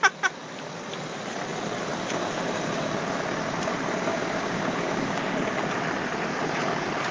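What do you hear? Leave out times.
Outdoor unit of a 1999 Rheem 4-ton heat pump running.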